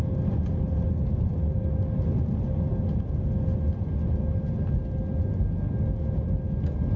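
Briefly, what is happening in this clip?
Airbus A319 jet engines running steadily on the takeoff roll, heard from inside the cabin, with a held hum over a heavy rumble of the wheels on the runway. Small rattles and knocks come through all along.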